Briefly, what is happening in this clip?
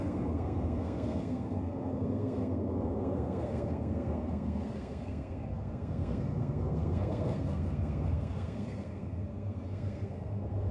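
Double-stack intermodal freight train of container well cars rolling past close by: a steady, loud rumble of steel wheels on rail with a regular clacking as the wheel sets cross rail joints.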